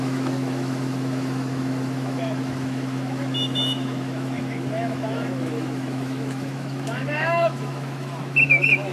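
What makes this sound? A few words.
whistle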